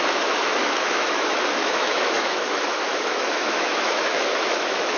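Turbulent pocket water of a fast, rocky mountain river rushing and churning over boulders: a steady, unbroken rush of whitewater.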